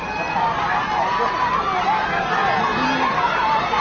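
Spectators in the stands shouting and calling out over one another during a running race, many overlapping voices with no clear words.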